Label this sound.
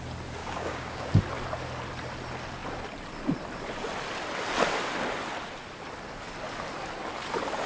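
surf ambience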